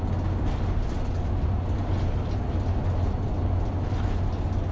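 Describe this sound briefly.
Dennis Dart single-deck bus running along the road: a steady low engine drone with road noise, a few brief rattles and gentle swells in the engine sound.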